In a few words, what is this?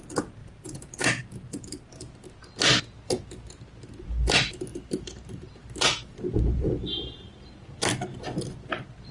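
magnetic balls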